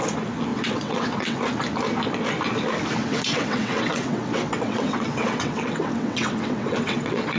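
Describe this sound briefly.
Close-up eating sounds: crunchy bites and chewing of raw cucumber, a steady stream of irregular crisp clicks and wet mouth sounds.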